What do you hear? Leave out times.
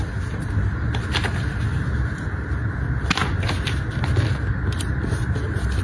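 Close-miked handling of paper and plastic packaging: rustling, crinkling and scraping with many small scattered taps and clicks as printed wrapping paper and cellophane are folded and smoothed.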